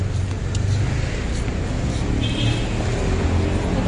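Street traffic noise: a steady low rumble of road vehicles with a haze of street noise, and a brief high-pitched tone about halfway through.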